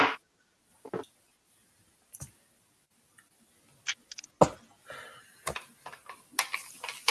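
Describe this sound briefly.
Irregular clicks, taps and knocks of an object being handled close to a microphone.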